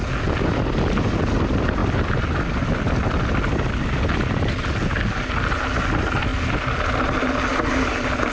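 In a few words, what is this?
wind noise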